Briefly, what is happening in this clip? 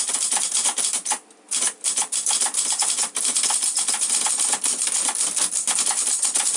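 Clover 747TF manual typewriter typed fast: rapid runs of typebar strikes in bursts with brief pauses.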